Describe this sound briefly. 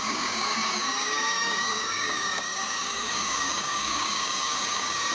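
Huina 1593 radio-controlled excavator's small electric motors whining steadily, in a drill-like way, as the toy excavator drives on its tracks and moves its arm.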